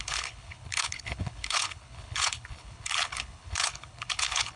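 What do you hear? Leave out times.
Layers of a 3x3 speedcube being turned one at a time as a J-perm algorithm is executed slowly.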